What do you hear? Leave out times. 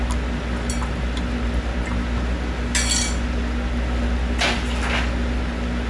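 Pan of bopis (diced pork offal and vegetables) simmering on a gas stove, with faint scattered crackles over a steady low hum.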